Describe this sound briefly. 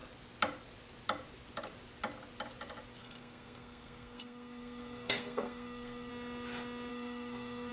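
Scattered small clicks and taps from hands fitting a spring to the fence's lift rod.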